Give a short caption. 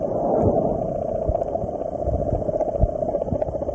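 Underwater ambience beside humpback whales.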